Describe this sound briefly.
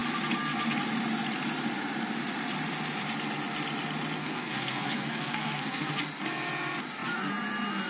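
Stepper motors of a homebuilt Printrbot-style RepRap 3D printer whirring as the print head moves during a print.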